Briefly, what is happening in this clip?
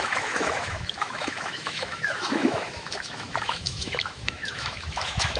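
Outdoor animal calls with scattered clicks and knocks.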